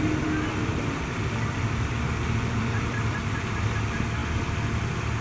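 Steady outdoor background rumble and hiss with a low hum underneath, with no distinct single event.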